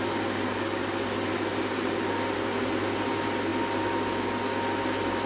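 Steady mechanical hum of a wall-mounted air-conditioning or heater fan unit, a low drone under an even hiss with a faint high tone. It cuts off suddenly near the end.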